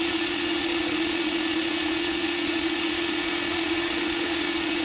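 Electric blower motor running steadily: a constant hum with a rush of air over it.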